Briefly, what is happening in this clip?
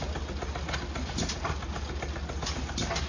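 Antique hit-and-miss stationary gas engines running, firing in irregular sharp exhaust pops with gaps as they coast.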